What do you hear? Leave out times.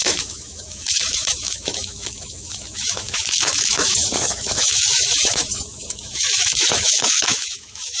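Dog chewing a sheet of bubble wrap: plastic crinkling and rustling in bursts.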